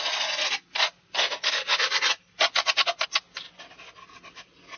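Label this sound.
sandpaper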